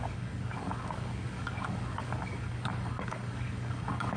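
Homemade composting toilet mixer, a metal crossbar on a shaft, turning through dry fibrous composting medium in the bucket: irregular light clicks and scratches as the bar stirs the material.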